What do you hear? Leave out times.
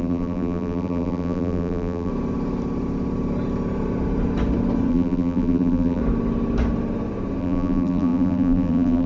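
Running sound of a Tobu 10000 series electric train, heard inside the car near its HB-2000 air compressor.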